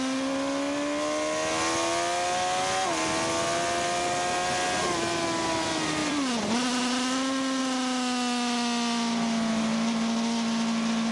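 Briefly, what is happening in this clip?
Sport motorcycle engine on a circuit lap, heard from on board: the revs rise and fall slowly through the corners, with a few sudden jumps and dips in pitch at gear changes, over steady wind rush.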